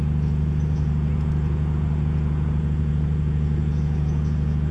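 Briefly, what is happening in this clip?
A steady, low mechanical drone that never changes, with faint distant voices over it.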